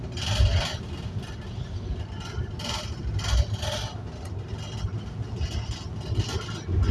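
Low engine and road rumble heard from inside a moving bus, with a few brief higher noises breaking through about half a second, two and a half and three and a half seconds in.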